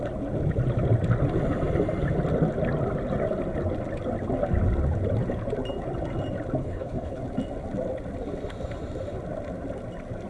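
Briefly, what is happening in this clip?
Water gurgling and burbling steadily, swelling and easing in slow waves.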